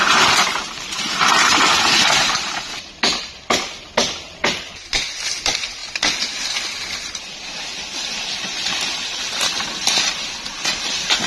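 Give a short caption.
A blade chopping into a sapling's trunk.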